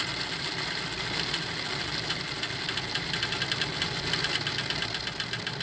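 Mousetrap car's rear axle and CD wheels spinning freely in the air, driven by the string unwinding as the trap's spring pulls the lengthened lever: a steady whirring rattle with fast regular ticking.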